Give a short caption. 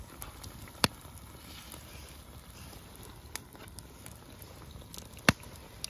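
Coals of a cooking fire crackling: a low steady hiss with five or so sharp, irregular pops.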